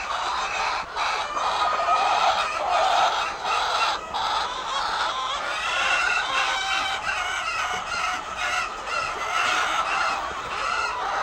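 A large flock of white laying hens clucking and calling, many voices overlapping in a continuous chorus.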